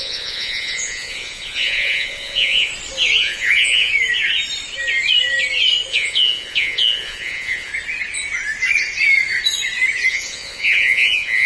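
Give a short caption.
Birdsong.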